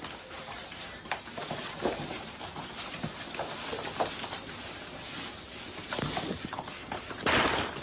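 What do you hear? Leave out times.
A litter of puppies yapping and scuffling over a tiled floor, in many short, irregular yips and scrabbles.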